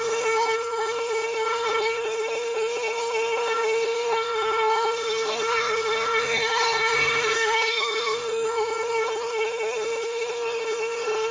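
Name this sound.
router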